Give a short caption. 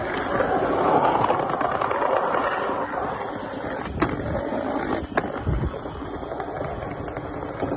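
Skateboard wheels rolling over stone paving with a steady rumble, broken by several sharp clacks of the board.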